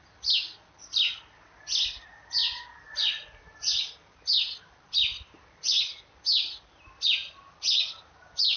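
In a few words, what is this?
bird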